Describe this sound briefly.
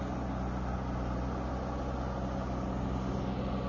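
Heavy diesel engine of a backhoe loader or tractor running steadily at an even speed.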